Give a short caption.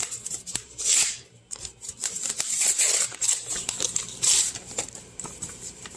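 A paper envelope being opened by hand and the letter inside pulled out and unfolded: irregular crinkling and rustling of paper with scattered sharp clicks.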